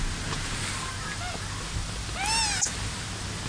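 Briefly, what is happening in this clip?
Very young kittens, eyes just opening, mewing faintly.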